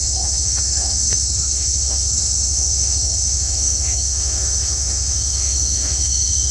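Steady, high-pitched, unbroken drone of a chorus of insects.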